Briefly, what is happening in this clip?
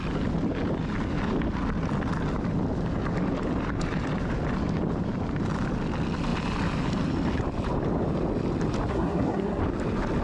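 Wind rushing over a body-mounted GoPro's microphone, together with the rolling noise of a Kona Process 153 mountain bike riding a trail.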